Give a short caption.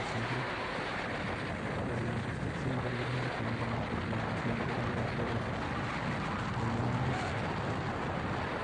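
Motorcycle engine running steadily at road speed, under heavy wind rushing over a helmet-mounted microphone.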